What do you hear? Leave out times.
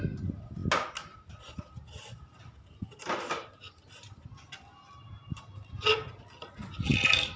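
Thin cage bars clicking and rustling as they are handled and pushed into the drilled holes of a wooden bird-cage frame.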